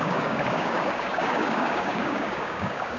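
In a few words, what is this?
sea waves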